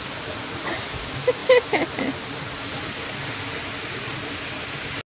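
Steady outdoor hiss, with a brief voice about one and a half seconds in; the sound cuts off abruptly to silence near the end.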